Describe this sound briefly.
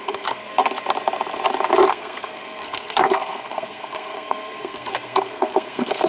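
Irregular small clicks, taps and scrapes of screws, a screwdriver and plastic casing parts being handled while a vintage video camera is reassembled, with a few sharper knocks, over a steady faint hum.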